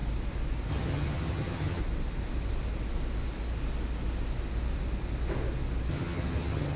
Fugang Station, Taoyuan County - platform
waiting in the platform, Sony PCM D50+ Soundman OKM II
Taoyuan County, Taiwan, 14 August 2013